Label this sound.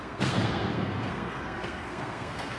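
rink boards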